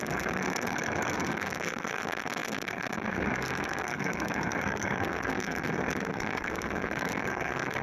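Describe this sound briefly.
Onboard sound of a racing vehicle's engine running steadily at speed around a track, a dense, even drone with little change in pitch.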